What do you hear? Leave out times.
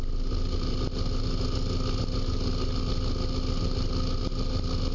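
Inflatable hovercraft running under way over snow: engine and fan give a loud, steady drone at an even pitch.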